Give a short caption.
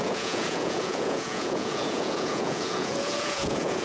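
Wind buffeting the microphone over the steady rush of ocean surf.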